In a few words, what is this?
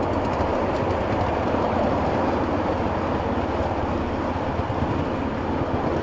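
steam locomotive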